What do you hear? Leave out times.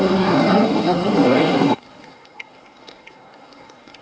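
Workshop sounds from building a trumpet.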